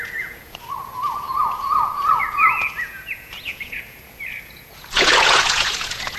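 A bird sings a series of quick down-slurred notes, then a loud splash of pond water comes about two-thirds of the way through.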